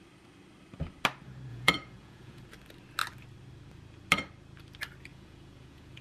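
Eggs knocked against the rim of a glass mixing bowl and cracked in: about six sharp taps and clinks, with a low steady hum underneath.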